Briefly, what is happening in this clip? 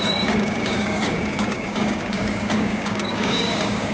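DXDJ-40II automatic sauce sachet packing machine running, with a steady hum under a busy clatter of small clicks.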